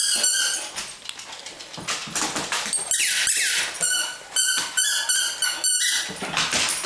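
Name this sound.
squeaky toy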